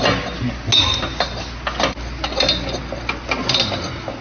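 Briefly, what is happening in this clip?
A wrench being worked back and forth on the exhaust bolts of a catalytic converter, giving many short, irregular metallic clicks and ticks.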